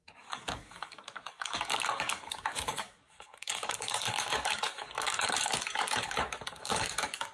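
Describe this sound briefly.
Action-figure packaging of plastic and cardboard being handled and pulled apart as the figure is freed from its box: dense rapid clicking and crackling in several stretches with short pauses.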